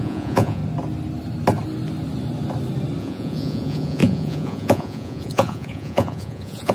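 Hammer blows: seven sharp strikes, two in the first couple of seconds and then, after a pause, five in a steady run about two-thirds of a second apart, over a steady low hum.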